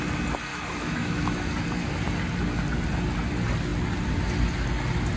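Raindrops tapping on the camera microphone over the steady low hum of outdoor heat-pump units running.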